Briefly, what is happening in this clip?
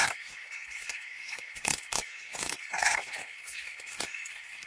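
Small metallic clicks and taps of tweezers against the brass cylinder and its pins and springs as the lock is taken apart. Three short squeaks falling in pitch stand out.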